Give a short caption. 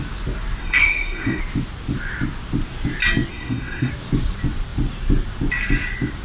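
Hands breading cutlets: a few sharp clinks against steel plates and bowls.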